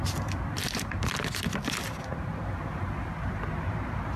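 Hands working the wiring and electrical connector inside an open car door: a quick run of crackling clicks about half a second in, lasting about a second, over a low steady rumble.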